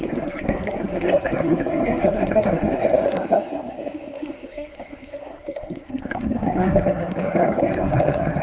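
Scuba regulator exhaust bubbles from a diver's exhalations, heard underwater at the camera, in two long bubbling swells with a quieter lull about halfway through. The sound cuts off abruptly near the end.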